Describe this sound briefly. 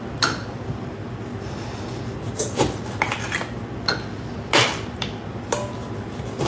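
Kitchen knife cutting limes in half on the counter: several short sharp knocks at irregular intervals as the blade cuts through and strikes the board.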